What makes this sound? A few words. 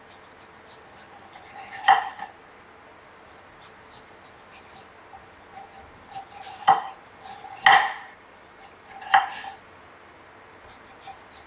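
knife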